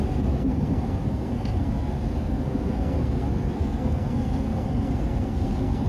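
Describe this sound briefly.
Steady engine and tyre noise heard from inside a vehicle's cabin while it drives at road speed.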